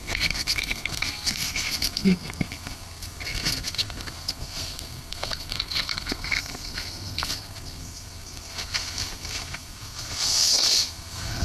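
Scattered light clicks and rustling from gear being handled, with a louder rustle near the end.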